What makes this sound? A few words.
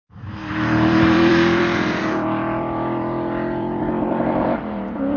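car engine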